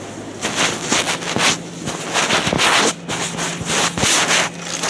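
Coat fabric rubbing and scraping against the phone's microphone as the phone is handled, in a run of uneven rustles, loudest about three seconds in.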